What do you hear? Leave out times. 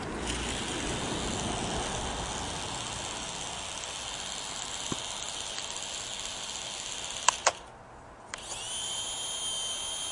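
The motors and propellers of a small LSRC quadcopter whine steadily as it hovers low.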